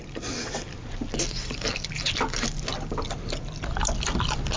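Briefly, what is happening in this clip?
Close-miked chewing and biting of grilled octopus tentacle: a steady run of small mouth clicks and smacks.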